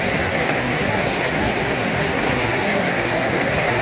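Steady rushing of white-water rapids, an even wash of water noise with no breaks.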